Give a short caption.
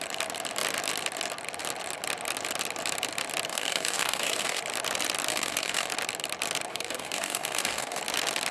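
Loud, steady rush of wind over a handlebar-mounted camera on a bicycle riding fast along a paved road, with road noise mixed in.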